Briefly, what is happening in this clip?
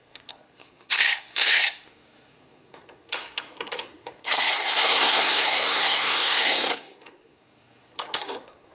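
Cordless electric ratchet running in repeated bursts.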